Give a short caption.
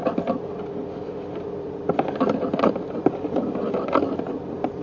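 Sewer inspection camera on its push cable being fed down a sewer pipe.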